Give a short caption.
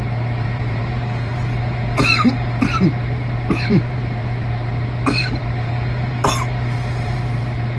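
A person coughing again and again after hits from a bong, the smoke setting off the coughs.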